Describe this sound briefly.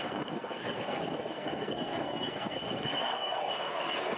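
PZL W-3A Sokol helicopter flying past.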